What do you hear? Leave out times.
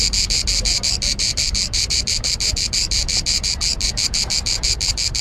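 A single cicada calling with a fast, even train of clicks.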